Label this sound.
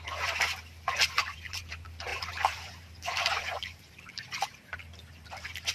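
water splashing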